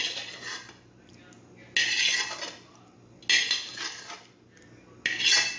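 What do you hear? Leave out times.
Metal spoon scraping and clinking against a metal frying pan and cooking pot as fried chicken tikka masala is scooped out onto rice, in about seven separate scrapes, each starting with a sharp clink and trailing off.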